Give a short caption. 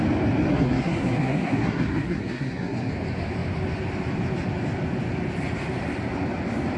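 Norfolk Southern freight locomotive's air horn blowing for a grade crossing.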